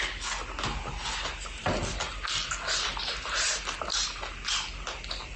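Close-miked eating sounds of a person chewing a mouthful of rice and curry: wet chewing and lip smacks, with a few sharper clicks in the second half.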